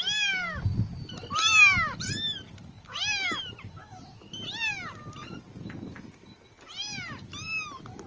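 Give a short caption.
Kitten meowing over and over.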